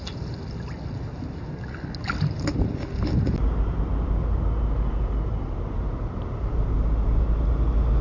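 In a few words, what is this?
water splash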